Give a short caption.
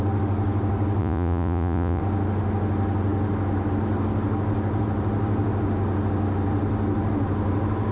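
Cabin drone of a Diamond DA42's twin engines and propellers in flight, a steady low hum holding an even approach power while descending on the glide slope.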